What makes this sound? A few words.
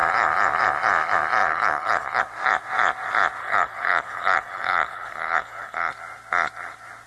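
laughter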